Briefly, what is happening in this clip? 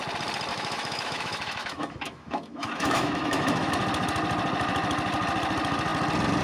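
Pasquali SB30 two-wheel tractor's engine running steadily while the tractor is driven towing a trailer.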